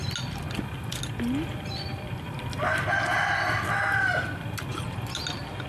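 A rooster crowing once, about three seconds in, a call lasting about a second and a half with a falling end. A few short clicks of metal spoons against bowls.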